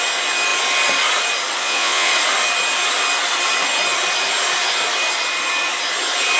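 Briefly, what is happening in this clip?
Loftek cordless handheld car vacuum running steadily with a high motor whine, its brush nozzle scrubbing over a carpeted floor mat.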